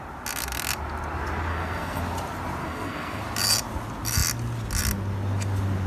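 Socket ratchet clicking in short bursts as it is swung back and forth to loosen a spark plug: one burst about half a second in, then three quick bursts about half a second apart.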